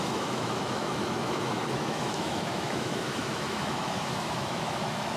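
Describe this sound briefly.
Steady rush of water, even and unbroken, from the river and rain.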